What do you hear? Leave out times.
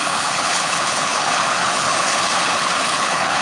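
Krone BiG X 1180 self-propelled forage harvester chopping maize, with a New Holland T7 tractor hauling the trailer alongside.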